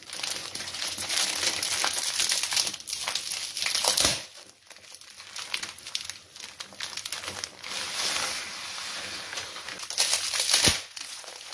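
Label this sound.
plastic packet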